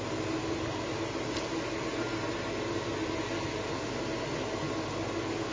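Kitchen cooker-hood extractor fan running with a steady hum and hiss.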